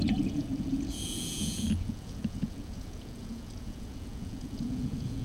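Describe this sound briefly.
Scuba diver breathing through a regulator underwater.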